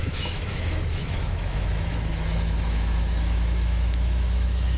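Kenworth T2000 semi-truck's diesel engine running steadily, heard from inside the cab as a low drone. A steady higher hum joins in about two seconds in, and the sound gets a little louder.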